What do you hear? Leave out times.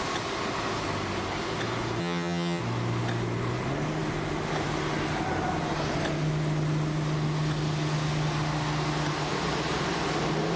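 Mitsubishi FTO sports cars driving in convoy: engines pulling with a rising pitch over heavy road roar in a tunnel.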